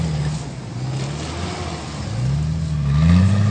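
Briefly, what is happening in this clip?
A few knocks.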